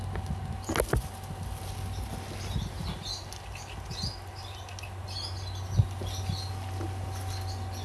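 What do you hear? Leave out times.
Pet squirrel handling hazelnuts: faint scattered small clicks and scratches.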